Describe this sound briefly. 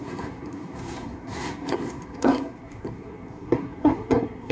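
A clear plastic spool of braided fishing line being handled by hand, with scattered light clicks, taps and rubbing as the line end is worked free from the spool hub.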